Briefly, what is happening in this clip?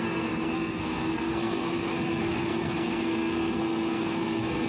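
JCB 3DX backhoe loader's diesel engine running under working load as the backhoe arm digs and swings.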